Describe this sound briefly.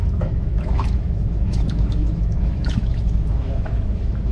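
A hand splashing and sloshing water in a boat's live-bait well: a string of small, irregular splashes and drips over a steady low rumble.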